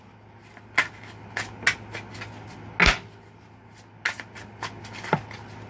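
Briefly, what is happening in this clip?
Tarot cards being shuffled by hand: a run of soft clicks and rustles of cards.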